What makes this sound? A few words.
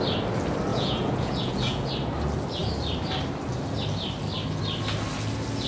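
water spray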